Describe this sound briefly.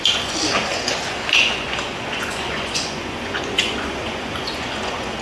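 Close-up eating sounds: two people chewing noodles and fried chicken, with wet mouth clicks and smacks at irregular intervals.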